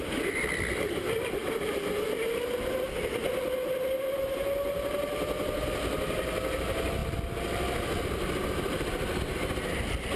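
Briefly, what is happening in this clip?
Electric indoor go-kart running at speed: the motor's whine climbs in pitch as the kart accelerates and drops back into the corners, over a steady rough rolling noise.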